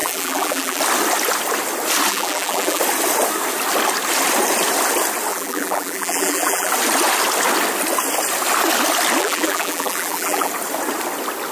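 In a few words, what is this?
water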